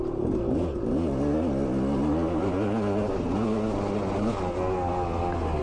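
2006 KTM 200 XC dirt bike's 200 cc single-cylinder two-stroke engine running under throttle while riding, its pitch rising and falling several times as the rider works the throttle.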